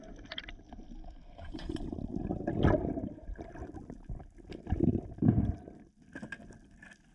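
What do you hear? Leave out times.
Seawater sloshing and gurgling around a GoPro in a waterproof housing at the surface, rising and falling in uneven surges, with scattered sharp clicks.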